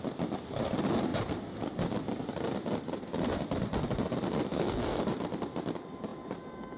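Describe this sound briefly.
Dense, rapid barrage of aerial firework shells bursting, with crackling stars layered over the reports.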